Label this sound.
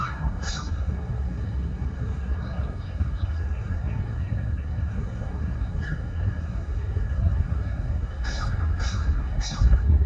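lamb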